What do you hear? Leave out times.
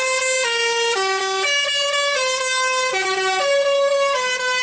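Bus telolet horn playing a tune.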